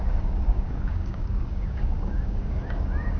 Harbour, Binga, Zimbabwe - sounds in Binga harbour...
...walking back up the way from the harbour, pausing a moment to listen to the many voices in the air… from the birds, the fishing camps a bit further up, the boats down at the lake...
October 2016